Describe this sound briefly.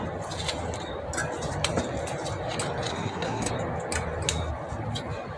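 Steel bicycle spokes clicking and ticking against each other as a replacement spoke is worked in and around the laced spokes of a rear wheel. There are many small, irregular clinks throughout.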